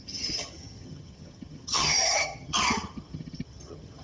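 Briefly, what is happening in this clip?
A person coughing.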